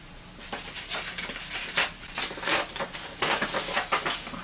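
Paper instruction leaflet being unfolded and handled: a string of light rustles and crisp crackles, the sharpest about two seconds in and again a little later.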